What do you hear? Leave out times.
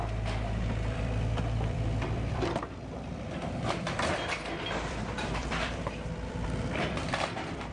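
Wooden roof timbers and rubble cracking, splintering and clattering as a SANY mini excavator tears down the structure, over the steady drone of the excavator's diesel engine.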